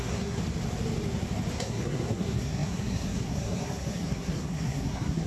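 Car engines running close by, a steady low rumble with no break.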